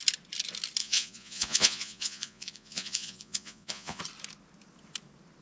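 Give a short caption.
Tent gear being unpacked and handled.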